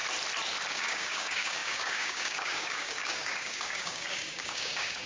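Spectators clapping in applause after a point in a table tennis match; the clapping is dense and dies down near the end.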